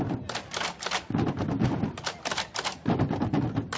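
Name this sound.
drums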